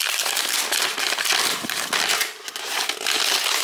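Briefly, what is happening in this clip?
Folded paper warranty leaflet being unfolded by hand.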